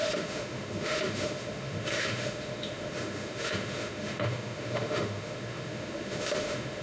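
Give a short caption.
Kitchen knife cutting a red onion.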